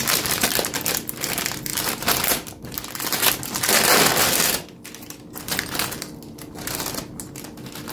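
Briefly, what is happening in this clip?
Plastic and paper retail packaging being handled, crinkled and torn open by hand.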